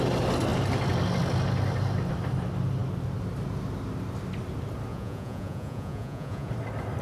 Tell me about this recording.
Sounds of a pier being demolished near the entrance to the Terminal Island Prison and Deportation Center. Charlie Manson was held here for a brief period of time before being sent to Folsom State Prison.